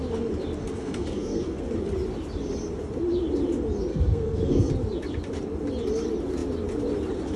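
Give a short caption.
Domestic pigeons cooing continuously, several birds' low warbling coos overlapping. Faint high chirps repeat throughout.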